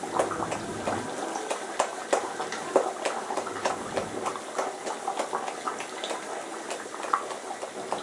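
A rice flour and curd roti deep-frying in hot oil in a metal kadai, the oil bubbling and crackling with many small irregular pops.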